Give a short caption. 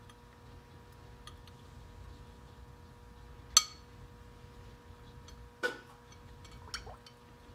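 A few sharp clinks of metal clips and pliers against a glass jar of plating solution.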